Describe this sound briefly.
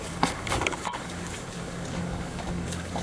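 Warthog biting and chewing on a piglet carcass: scattered crunches and clicks.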